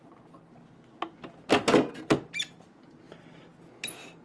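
Metal rack-mount chassis (a 1U appliance in an aluminium rack bracket) being turned round and set down on a desk: a cluster of knocks and clatters about two seconds in, then short high squeaks of metal near the end.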